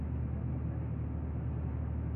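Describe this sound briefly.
A boat's engine running at a steady cruising drone, a low even hum with a steady rush of noise over it, with the boat under way.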